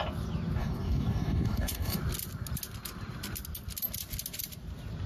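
Ratchet strap being cranked tight over a dirt bike's rear tire, its pawl giving a quick run of sharp clicks from about one and a half seconds in to about four and a half seconds in. Wind rumbles on the microphone throughout.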